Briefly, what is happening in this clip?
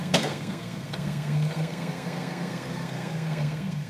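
Jeep Wrangler YJ's engine running at low revs while rock crawling, its pitch rising and falling as the throttle is worked.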